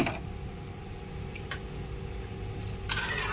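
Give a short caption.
A metal fork clinking and scraping against a wok while stirring ginger and spring onion stalks in hot water.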